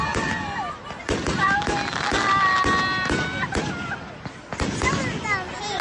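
Aerial fireworks bursting: about a dozen sharp cracks and bangs at irregular intervals, some close together in quick pairs.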